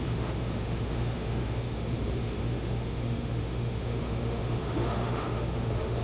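Steady low hum with an even hiss, and a couple of faint paper rustles near the start.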